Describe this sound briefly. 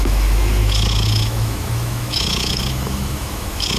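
Long-haired calico cat purring steadily and close up.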